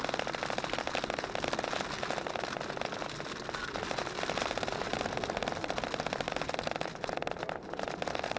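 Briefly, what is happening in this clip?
Jeep Wrangler JKU driving down a gravel trail: engine running under a dense, steady rush of tyre and road noise.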